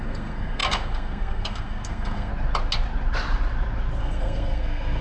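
A few sharp metallic clicks and taps from a wrench working the nuts on a front strut's upper mount, over a steady low rumble.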